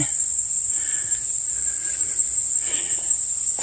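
Steady, high-pitched chorus of insects trilling continuously without a break.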